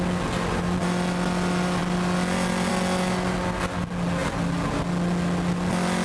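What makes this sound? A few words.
car engine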